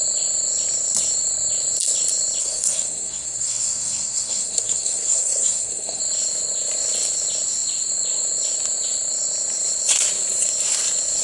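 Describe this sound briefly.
Steady high-pitched insect chorus.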